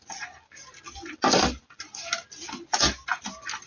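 Steel spoon stirring damp grated cauliflower stuffing in a plastic bowl, with soft scraping clicks and two sharper knocks against the bowl about a second and a half apart.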